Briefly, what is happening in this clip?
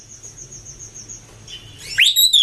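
Oriental magpie-robin singing: loud phrases of fast, varied chirps and whistles, about seven of them, separated by short pauses.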